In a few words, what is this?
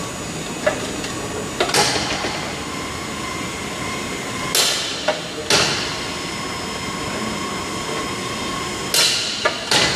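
knocking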